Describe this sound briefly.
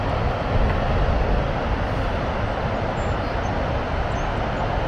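Wind blowing on the microphone.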